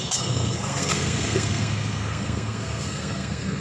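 A motor vehicle engine running close by, a steady low hum that swells and then eases off. A single sharp clink about a third of a second in, from a clay serabi pan lid being handled.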